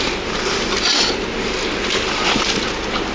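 Baking paper being handled and cut with scissors: faint rustling, with one sharper crackle about a second in.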